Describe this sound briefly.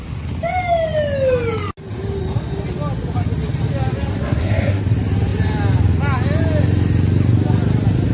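Busy roadside noise of voices and motor vehicles.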